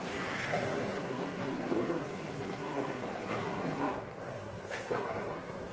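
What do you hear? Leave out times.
Sawmill chain conveyors carrying boards: a steady clattering rattle over a low machinery hum, with a few louder metallic clanks and short squeals.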